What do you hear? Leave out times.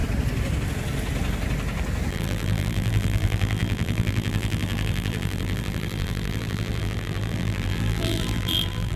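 Road traffic of motorcycles and auto-rickshaws running past in a steady rumble.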